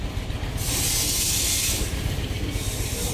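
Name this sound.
hiss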